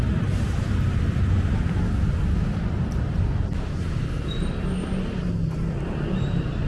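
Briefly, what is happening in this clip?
Road traffic: a steady low rumble of passing vehicles.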